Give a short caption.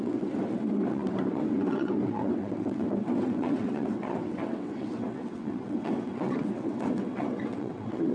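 Running sound heard inside a JR Kyushu 103 series (1500 subseries) electric motor car, MoHa 103-1508 with MT55 traction motors: a steady drone of motors and wheels on rail, broken by irregular clicks and clacks as the wheels pass over rail joints and points.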